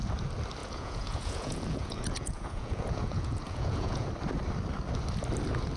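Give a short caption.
Loud wind rumbling on a body-worn action camera's microphone over the hiss and scrape of a sled's steel runners sliding fast over packed snow, with scattered short scrapes and knocks.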